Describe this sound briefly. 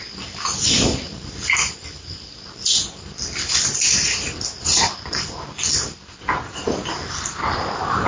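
Close-miked chewing of a hot dog in a soft bun: wet mouth clicks, smacks and soft squishing in an irregular stream.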